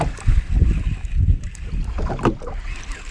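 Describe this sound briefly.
Wind buffeting the microphone aboard a fishing boat at sea, in uneven low gusts, with scattered knocks and clicks.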